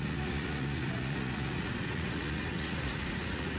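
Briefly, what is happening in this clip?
A steady rushing noise, like air from a running fan, unbroken throughout.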